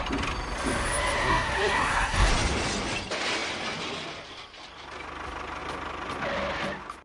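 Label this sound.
tractor engine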